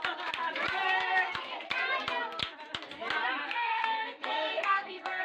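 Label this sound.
clapping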